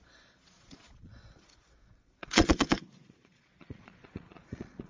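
A close, loud burst of automatic rifle fire, about five shots in quick succession, about two and a half seconds in, with fainter scattered single reports around it.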